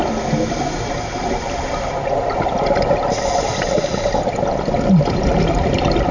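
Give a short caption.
Scuba regulator breathing underwater.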